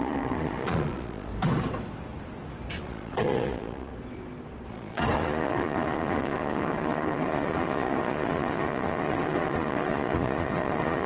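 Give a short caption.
Sharpe 1880CL engine lathe running steadily under its 10 hp motor.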